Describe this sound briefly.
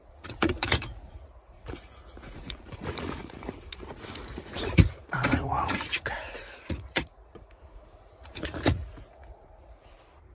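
Fishing rod and spinning reel being handled in a padded fabric rod bag: rustling of the bag with several sharp knocks and clicks.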